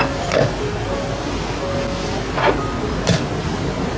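Light knocks and clinks of small ceramic bowls being handled and set down on a tabletop while cornstarch is tipped into a plastic mixing bowl, about four short sounds in all, two near the start and two near the end.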